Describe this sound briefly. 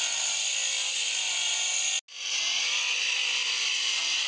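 Electric angle grinder with a diamond blade cutting stone slabs: a steady, high whine whose pitch wavers up and down as the blade bites into the stone.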